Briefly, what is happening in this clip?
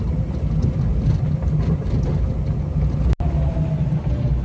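A vehicle travelling on the road: a steady low engine and road rumble with no change in pace.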